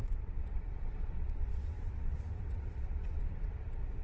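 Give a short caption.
Road vehicle driving, likely a car.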